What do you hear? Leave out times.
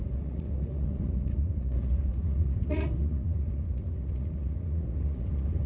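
Car driving on a city road: steady low rumble of engine and road noise.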